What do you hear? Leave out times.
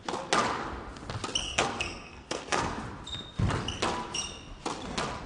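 Squash rally.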